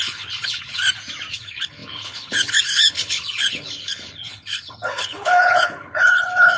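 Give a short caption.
Budgerigar chicks chirping and squawking while they are handled, with bursts of wing flapping.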